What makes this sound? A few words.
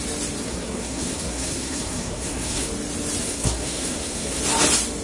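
plastic bag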